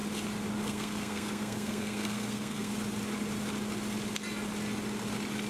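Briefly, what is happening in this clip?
Fire engine running steadily at pumping speed, a constant low drone over a steady hiss.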